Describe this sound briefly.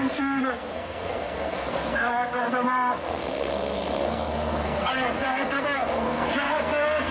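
Autocross race cars' engines running hard around a dirt circuit, their pitch repeatedly rising and falling as they rev and lift, with no pause.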